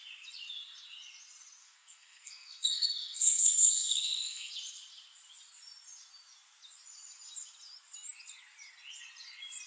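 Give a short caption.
Songbirds singing in woodland.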